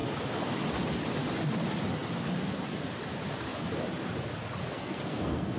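Ocean surf washing against the boulders of a rock jetty: a steady rushing noise, with wind on the microphone.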